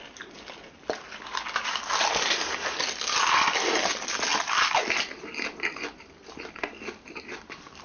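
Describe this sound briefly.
Close-miked eating of napa cabbage kimchi and roasted seaweed (gim) with rice.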